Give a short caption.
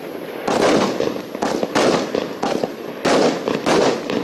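Evolution Fireworks Black Hole (B119) firework cake firing: a long volley of launch thumps and bursts in irregular quick succession.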